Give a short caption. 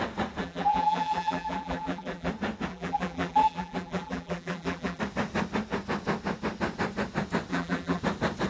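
BR Standard Class 4 tank steam locomotive hauling a train, its exhaust beating in a steady, even rhythm that swells as it draws level and passes.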